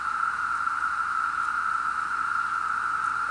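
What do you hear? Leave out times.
Massed chorus of periodical cicadas, a huge number of insects screaming at once, merging into one steady, unbroken drone that sounds like running water.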